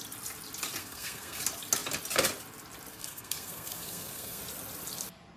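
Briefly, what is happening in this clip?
Tap water running in a kitchen sink onto a plastic cutting board being rinsed.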